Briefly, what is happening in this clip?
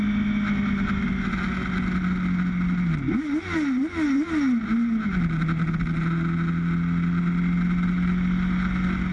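Sportbike engine heard from an onboard camera at track-day speed, its revs rising and falling slowly with the throttle, over wind rush.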